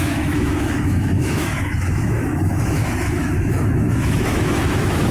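Steady, loud rumble of a moving freight boxcar heard from inside by its open door, the car riding rough over track that the rider calls bad rails.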